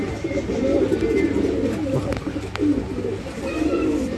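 Domestic pigeons cooing in a loft, many low burbling coos overlapping without a break. Two faint clicks come about halfway through.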